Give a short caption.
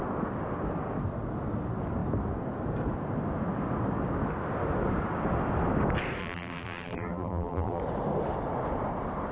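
Class 3–4 whitewater rapids rushing loudly and steadily close to a kayak-mounted camera.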